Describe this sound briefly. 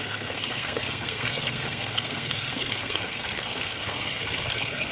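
Water running steadily from a garden hose: a constant, unbroken rush.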